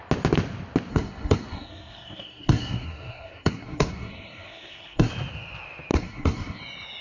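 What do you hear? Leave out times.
Daytime aerial fireworks display.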